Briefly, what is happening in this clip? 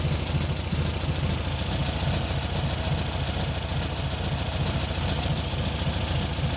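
1970 VW Beetle's air-cooled flat-four engine idling steadily at around 850 rpm, with an even pulsing beat. This is the stage of setting the carburettor's idle mixture screw for the highest idle speed.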